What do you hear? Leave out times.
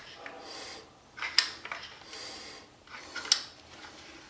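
Handling noise from dispensing two-part epoxy concrete repair out of a cartridge through its mixing nozzle around a PVC toilet flange.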